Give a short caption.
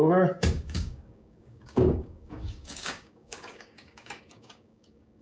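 Hands handling a replacement sealed lead-acid UPS battery pack and its plastic cases on a table.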